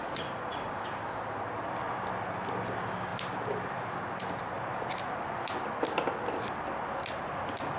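Light, scattered clicks and ticks of a hex driver and small metal RC axle parts being handled while a screw is started into the C-hub, about nine clicks spread irregularly over a steady background hiss.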